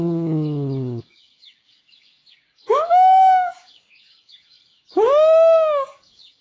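Domestic cat's annoyed, agitated vocalizations: a long low growling moan falling in pitch ends about a second in. After a pause come two short arching moans, each under a second long and about two seconds apart.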